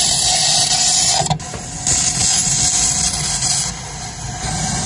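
Hand-held gas torch hissing while brazing a car's exhaust tip. The hiss swells twice and then settles lower, with one sharp click about one and a half seconds in.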